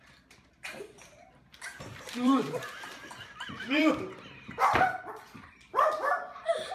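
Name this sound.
laughter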